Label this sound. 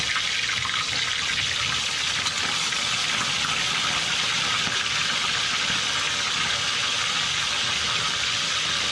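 frying fish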